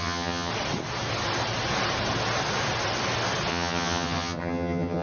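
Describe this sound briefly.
Storm noise of heavy rain and wind.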